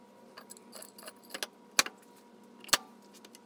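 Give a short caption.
Metal parts of a CNC router being handled, steel linear-rail carriages and aluminium plate, clinking and clacking.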